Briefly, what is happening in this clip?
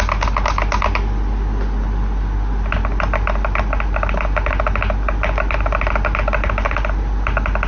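Fast typing on a Keychron V1 mechanical keyboard with a tape mod and XDA-profile keycaps, its left half on stock Akko Cream Blue switches and its right half and spacebar on stock Jwick Yellow Pro switches.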